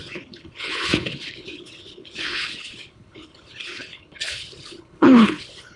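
Large gourd leaves rustling and brushing against the phone in a series of short, irregular bursts as it moves through the foliage. About four and a half seconds in comes one brief, louder sound with a short pitched note in it.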